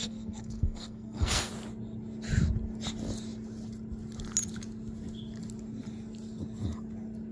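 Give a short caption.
A puppy making a scatter of short, separate sounds as it moves about.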